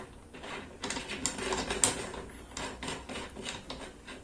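Metal parts of a front rifle rest being handled and fitted together by hand: scraping with a scatter of small clicks and knocks, as a part is turned on a metal post and the rest shifts on a wooden bench.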